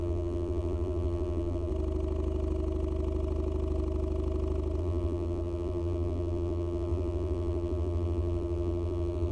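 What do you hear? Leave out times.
2008–2009 Evinrude E-TEC 50 hp two-cylinder two-stroke outboard running on flushing muffs through its winterizing fogging cycle. It runs steadily at idle.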